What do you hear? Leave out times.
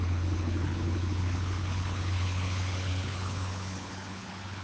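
Pesa SA132 and SA103 diesel railcars pulling out of the station: diesel engines working under load with a deep steady hum, joined by wheel and rail noise that peaks as the train goes by.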